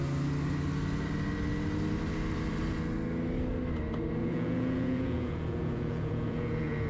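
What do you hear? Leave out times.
Snowmobile engine running steadily at cruising speed.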